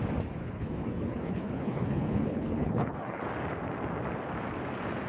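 Heavy wind buffeting the microphone of a camera carried on a tandem paraglider in flight, a steady rumbling roar with one brief louder surge about three seconds in.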